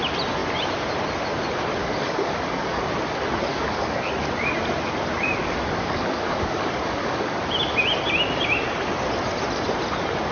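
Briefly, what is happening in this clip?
Steady rain falling on tropical foliage, a continuous even hiss.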